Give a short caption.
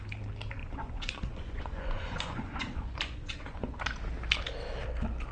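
People chewing and biting into chicken drumsticks and rice eaten by hand, quiet with many small wet clicks of the mouth and food.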